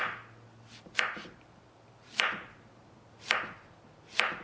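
Kitchen knife slicing zucchini on a wooden cutting board: five sharp knocks as the blade cuts through and strikes the board, about one a second.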